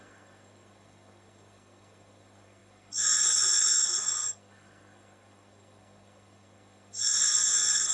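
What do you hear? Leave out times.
Scuba regulator breathed through a Dräger full-face mask, hissing as its demand valve delivers air on each inhalation.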